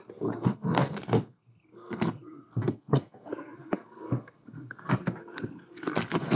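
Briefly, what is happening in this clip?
Cardboard shipping box being cut and torn open along its packing tape with a hand tool: a run of short, irregular scraping and tearing strokes.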